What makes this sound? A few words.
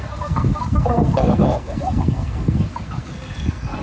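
chicken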